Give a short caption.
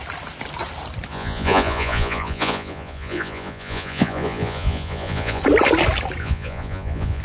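Otters moving about in pool water: small splashes and water trickling.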